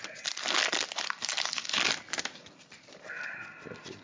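Foil wrapper of a 1992 Donruss baseball card pack being torn open and crinkled by gloved hands. The dense crackling lasts about two and a half seconds, then turns quieter and sparser as the cards come out.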